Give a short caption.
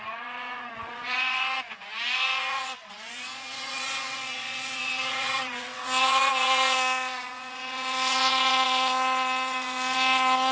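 Two-stroke engine of a 2013 Arctic Cat M800 mountain snowmobile, revved up and down again and again as the sled works down a steep slope.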